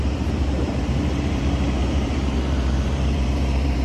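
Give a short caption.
Engines running steadily in a deep, even drone.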